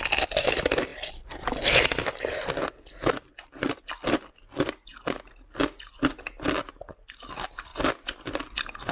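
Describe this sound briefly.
Hard frozen pomegranate arils in clear ice being bitten and chewed.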